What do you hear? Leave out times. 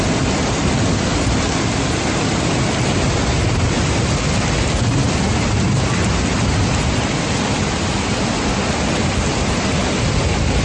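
Heavy rain pouring steadily onto pavement and flooded ground, a dense, even hiss with a strong low rumble underneath.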